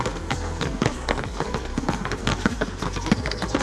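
Several basketballs being dribbled on a hard outdoor court: many overlapping bounces, several a second, in no fixed rhythm.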